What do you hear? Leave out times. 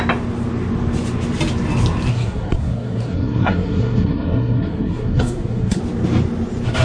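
Daikon radish grated on a stainless steel box grater.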